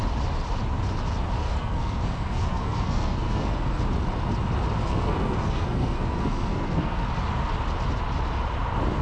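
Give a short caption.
Car driving steadily along a narrow tarmac lane: an even rumble of tyre and engine noise, with a faint steady whine above it.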